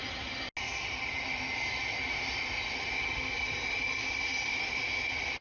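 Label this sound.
train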